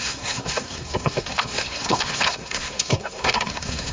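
Gloved hands rubbing and patting a dry spice rub into a raw pork neck in a stainless steel roasting pan: irregular soft slaps, rustles and small clicks.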